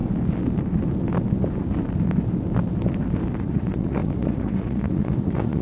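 Steady rumbling hiss with frequent small clicks and crackles: surface noise of an old Dictabelt recording of a telephone line, heard in a pause between voices.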